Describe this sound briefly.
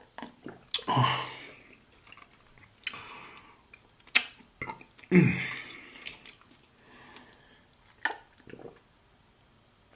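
Close-miked mouth sounds of a man drinking iced water from a plastic cup.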